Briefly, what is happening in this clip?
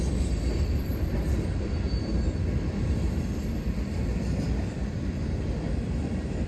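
Freight train cars rolling past.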